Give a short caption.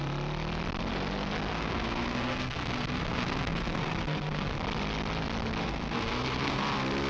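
250 cc four-stroke kart engine heard on board, very loud, revving up in repeated rising climbs and dropping back between them as the kart accelerates and slows around the track.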